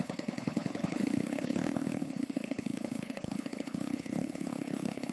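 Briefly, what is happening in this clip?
Saito 80 four-stroke glow engine and propeller of a radio-control model warbird idling with a fast, even beat.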